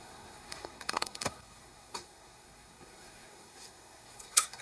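A few light, sharp clicks and taps from a steel feeler gauge set being handled at a motorcycle cylinder head, with a cluster about a second in and the sharpest click near the end.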